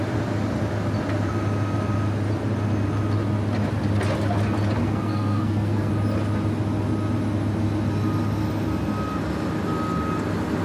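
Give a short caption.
Diesel engines of a Komatsu PC200 excavator and a compact track loader running steadily as they work the dirt.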